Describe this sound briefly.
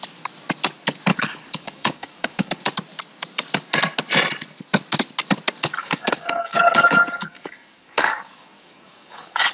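Typing on a computer keyboard: quick runs of key clicks, broken by a couple of short pauses.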